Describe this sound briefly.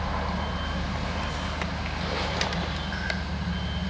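Diesel engines of tractors and potato harvesters running steadily under load.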